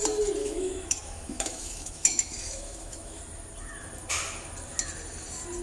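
Metal spoon stirring thick soup in a stainless steel pot, with several sharp clinks of the spoon against the pot; the loudest comes about two seconds in.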